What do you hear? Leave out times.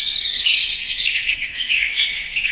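Several small birds chirping and singing in overlapping, busy calls.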